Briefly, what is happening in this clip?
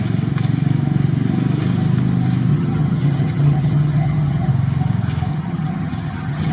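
An engine running steadily with a low hum.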